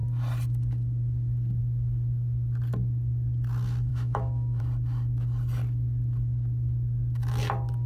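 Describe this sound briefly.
Kitchen knife chopping a zucchini into thick rounds on a wooden cutting board.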